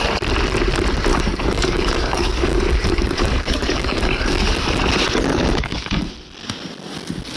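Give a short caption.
A mountain bike rolling over dry leaf litter and rocks: a steady rush of tyre and trail noise, dense with small crackles, rattles and knocks.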